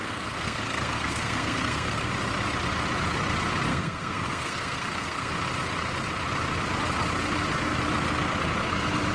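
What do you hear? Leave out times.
Diesel farm tractor engines running steadily under load while pulling mounted ploughs through stubble.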